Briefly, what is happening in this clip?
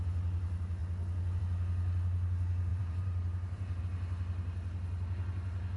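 Norfolk Southern SD70ACC diesel locomotives' engines working under load on the grade: a steady deep drone that swells and eases slowly.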